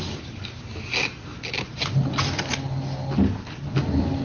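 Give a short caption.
A person eating a sandwich.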